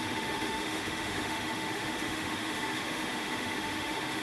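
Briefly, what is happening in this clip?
Jet airliner's engines running at taxi power, heard inside the cabin: a steady whine of several constant tones over an even hiss, with no change in pitch or level.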